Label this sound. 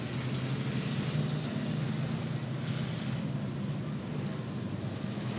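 race car engine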